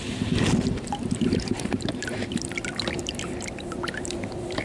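Water trickling and dripping from a landing net just lifted from the water with a small fish in it, with sharp ticks and rustles of handling and a louder splashy burst about half a second in.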